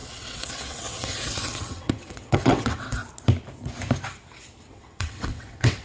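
Rotary cutter blade rolling through a sheet of flat rubber band along a cutting ruler, a steady hiss for about two seconds. Then a string of sharp clicks and knocks as the cutting ruler and the cut strip are handled and set down on the cutting mat.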